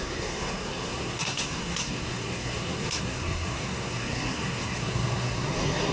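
Cats' claws clicking on ceramic floor tiles as two cats grapple, with a quick run of three sharp clicks and then two single clicks, over a steady low hum.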